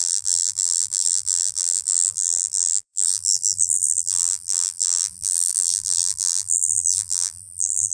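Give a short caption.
Lure-call recording of an aprol bird.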